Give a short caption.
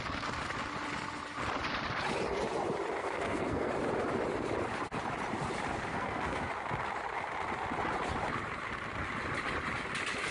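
Steady running noise of a moving passenger train, wheels on rails with wind.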